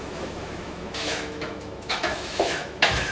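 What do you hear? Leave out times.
Long-handled broom sweeping a wooden floor in a series of short scraping strokes, with a few sharp knocks among them.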